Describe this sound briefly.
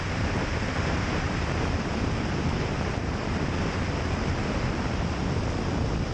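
Jabiru J160's four-cylinder Jabiru 2200 engine and propeller running steadily in flight, under heavy wind rush on an exterior-mounted microphone.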